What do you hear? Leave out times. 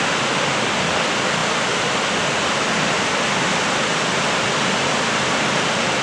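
Steady, even rush of a tall waterfall falling down a cliff face.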